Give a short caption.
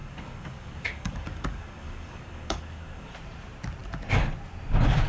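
Computer keyboard typing: a few scattered key clicks.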